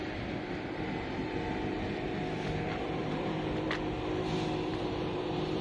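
A container ship's engines drone steadily as it moves slowly through the harbour, with several steady hum tones under a noisy wash, and a single sharp click about three and a half seconds in.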